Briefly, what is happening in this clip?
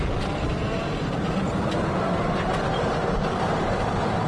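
Fendt tractor's six-cylinder diesel engine running under load while pulling a deep plough, its pitch slowly rising and the sound getting gradually louder.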